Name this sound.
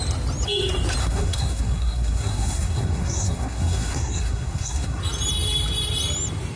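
pigeon squab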